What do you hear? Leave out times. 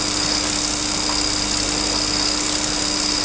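Steady hum and hiss of a camcorder recording in a quiet room.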